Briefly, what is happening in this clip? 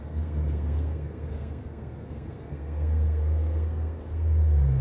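Wind buffeting the microphone.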